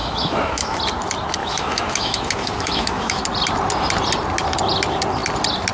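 Hand ratchet cable cutter clicking about three times a second as its handles are pumped, its blades closing through 6 mm three-core steel-wire-armoured (SWA) cable. The cut goes through easily.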